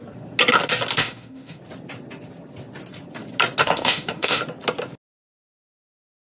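Two quick clusters of sharp plastic-and-glass clicks and clacks, about half a second in and again around three and a half seconds in. The later ones come from the locking clips of plastic lids being snapped shut on glass food containers. The sound then cuts off suddenly to silence.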